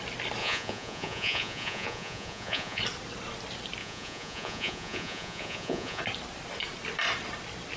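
Close-up eating sounds of a person biting into and chewing fried chicken: faint scattered wet mouth clicks and crunches, with one louder sharp click about seven seconds in.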